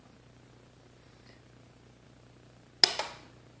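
A pulse arc jewelry welder firing once from its tungsten electrode onto a stainless steel jump ring about three seconds in: a single sharp, loud crack that fades within half a second. Before it, only a faint steady hum.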